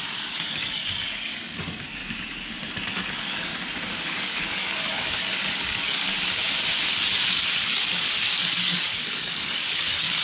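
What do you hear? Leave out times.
KATO N-gauge E257 series 2000 model train running on layout track.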